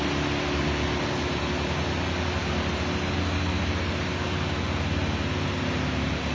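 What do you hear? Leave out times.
Diesel engine of a tow-behind wood chipper running steadily at a constant speed.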